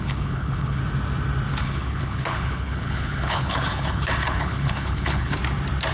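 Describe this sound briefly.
Scattered small clicks and taps of a screwdriver and loose parts being handled inside an opened projector during disassembly, irregular.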